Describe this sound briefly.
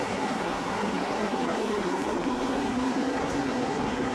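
Femco HL25N CNC lathe's hydraulic tailstock being brought forward.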